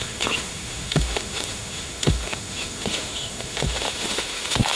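Small hand hoe chopping into soil around the roots of a wild persimmon stump: about five sharp strikes, roughly a second apart.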